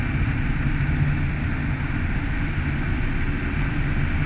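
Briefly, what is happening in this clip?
Car driving steadily along a snow-packed road: continuous engine and tyre noise, with no change in speed.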